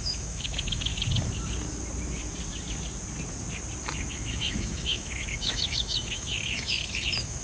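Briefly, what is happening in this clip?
Steady high-pitched insect drone, with bunches of quick bird chirps coming and going over it and a faint low hum beneath.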